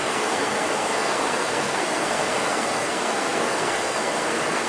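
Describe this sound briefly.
Steady rushing hiss of air-conditioning and ventilation inside a stopped metro car with its doors open.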